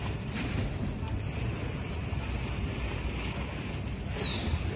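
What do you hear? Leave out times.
Quayside ambience: steady wind noise rumbling on the microphone.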